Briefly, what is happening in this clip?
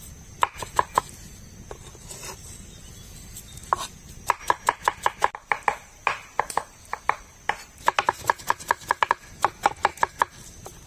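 Large kitchen knives chopping a soft vegetable seekh-kabab mixture on a wooden board. The first strikes come singly.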